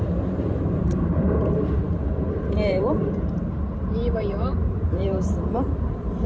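A steady low outdoor rumble, like distant road traffic, runs throughout. From about two and a half seconds in, short voice sounds slide up and down in pitch over it.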